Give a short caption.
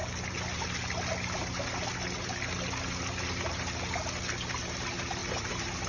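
Water splashing and trickling into a koi pond: thin streams falling from a spillway ledge and a fountain jet splashing at the surface, running steadily, with a steady low hum underneath.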